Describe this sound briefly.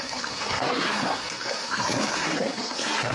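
Kayak paddle strokes.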